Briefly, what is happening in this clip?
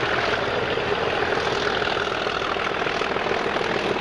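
English Electric Class 37 diesel locomotive 37216 with its V12 engine running as it approaches and passes.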